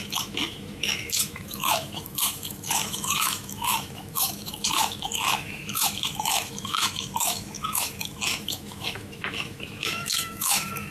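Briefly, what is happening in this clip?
Raw carrot sticks being bitten and chewed close to the microphone.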